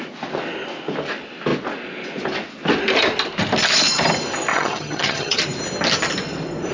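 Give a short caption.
Footsteps.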